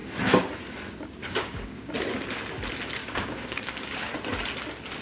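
Cardboard box flaps and packaging being handled: rustling and scraping as a box is unpacked by hand, with a few sharp knocks and crinkles.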